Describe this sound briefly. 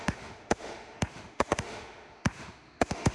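Consumer aerial fireworks bursting in a grand finale: many loud bangs in quick succession, each trailing an echo.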